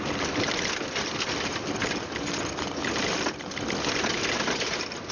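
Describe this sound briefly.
Vauxhall Nova 1.3SR Group N rally car's four-cylinder petrol engine running hard under load, heard from inside the cabin, its pitch holding at high revs between gear changes.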